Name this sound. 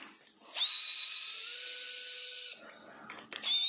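power drill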